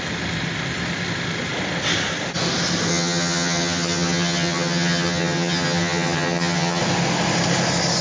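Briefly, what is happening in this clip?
Semi truck engine running steadily with a low hum.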